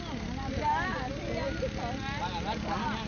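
Several people's voices in casual group conversation, over a steady low rumble.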